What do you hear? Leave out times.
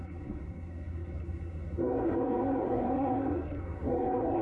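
Diesel locomotive's multi-chime air horn sounding about nine blasts, in groups with short gaps, the usual grade-crossing warning as the train approaches.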